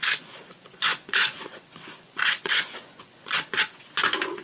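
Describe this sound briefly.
Tape runner drawn across cardstock in about a dozen short strokes, often in quick pairs, laying down adhesive to stick one paper layer onto another.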